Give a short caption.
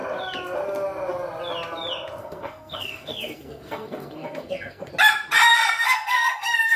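Young pelung, bangkok and ketawa crossbred chickens clucking.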